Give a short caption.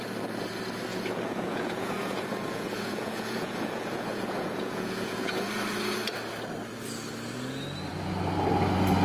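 Truck-mounted borewell drilling rig running steadily.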